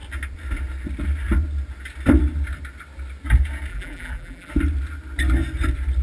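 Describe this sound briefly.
Irregular knocks and clatter on a stationary bobsleigh.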